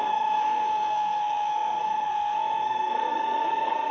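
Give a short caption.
Steady high-pitched whine of an FPV freestyle quadcopter's brushless motors (iFlight Xing 2206 2750kv) and three-blade Ethix S3 propellers under steady cruising throttle. The pitch holds nearly even throughout, heard from the drone's own onboard camera.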